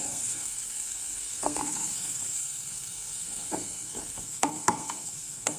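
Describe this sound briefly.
Onions and tomatoes frying in oil in a metal pan, with a steady high sizzle.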